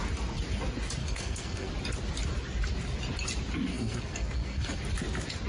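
Scattered light clicks and taps of spoons on plates and bowls as people eat, over a low steady rumble, with a brief murmur of voice about four seconds in.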